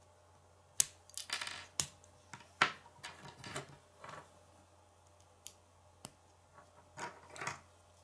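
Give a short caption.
K'nex plastic rods and connectors clicking and rattling as they are pressed and snapped together by hand: irregular clusters of sharp clicks with short pauses between.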